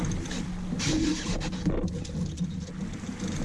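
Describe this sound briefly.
Noise aboard a sailboat during a jibe: a steady low hum under wind and water noise.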